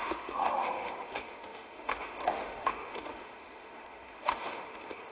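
Badminton rally: a string of sharp racket strikes on the shuttlecock, one every second or so, the loudest near the end.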